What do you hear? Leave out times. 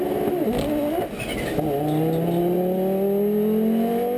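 Heavily modified turbocharged Audi S2 drag car heard from inside the cabin. The engine is blipped up and down.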